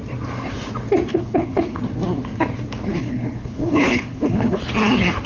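Puppy yipping during rough play with a bigger dog: four short, sharp yips in quick succession about a second in, then softer whines and squeals near the end.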